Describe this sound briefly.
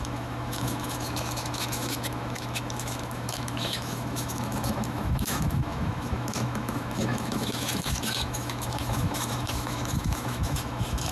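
Scored white cardstock being folded and creased by hand along its score lines: scattered paper rustles and crisp crackles, with a few sharper taps, over a faint steady low hum.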